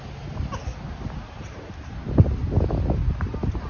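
Handling noise on a phone microphone while it is carried and moved: a low rumble and rubbing, then a knock about halfway through followed by a run of irregular knocks and rustles.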